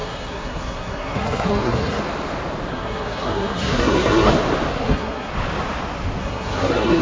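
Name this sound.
ocean waves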